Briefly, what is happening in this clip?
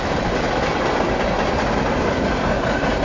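A freight train's boxcars and flatcars rolling past close by, the wheels clacking over the rail joints above a steady rumble.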